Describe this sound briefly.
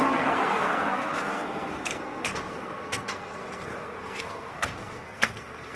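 Highway traffic passing.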